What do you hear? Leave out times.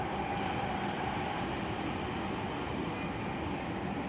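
Nagoya Municipal Subway 6050-series train running between stations, heard from inside the car.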